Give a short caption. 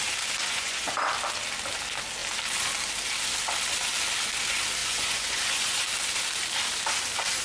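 Mashed boiled potatoes frying in hot oil in a kadhai: a steady sizzling hiss while a silicone spatula stirs them.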